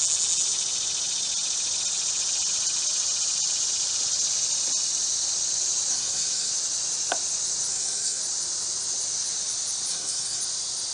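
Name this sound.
insects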